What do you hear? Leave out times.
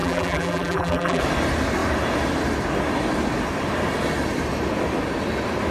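Freight train cars rolling past close by: steel wheels on rail making a loud, steady rolling noise that holds evenly throughout.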